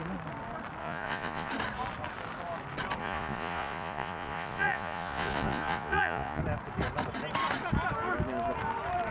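Men's shouts and calls across an open rugby pitch as play runs, the loudest shout about six seconds in, with a few short sharp knocks among them.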